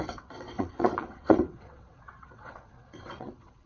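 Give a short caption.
Irregular metal clinks, knocks and clatter as foundry tools are handled: the furnace lid is moved and tongs are set down.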